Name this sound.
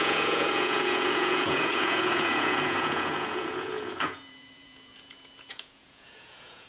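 milling machine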